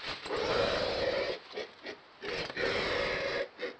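Black vulture chick giving two long, raspy hissing grunts, each a little over a second, with short huffs after each: the noisy begging sound of a vulture nestling being fed.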